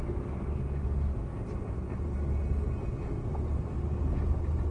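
Steady low rumble of a car's engine and tyres at highway speed, heard from inside the cabin through a dashcam microphone.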